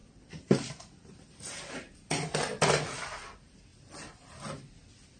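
Kitchenware clattering as a steel mixing bowl, a cleaver and a cutting board are moved and set down on a wooden table. There is a sharp knock just under a second in, a quick run of knocks in the middle, and two lighter ones near the end.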